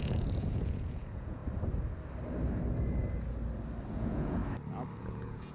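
Wind buffeting the microphone and road rumble from riding in the open back of a moving truck, a loud, steady low noise that cuts off sharply near the end.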